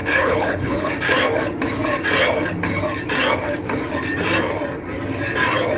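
Metal spoon stirring and scraping against the bottom and sides of a steel pot of water, in repeated rasping strokes, while red-coloured dissolved agar agar is poured in.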